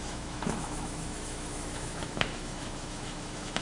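Chalk writing on a blackboard: faint scratching of the chalk, with three short sharp taps as it strikes the board, over a steady low hum.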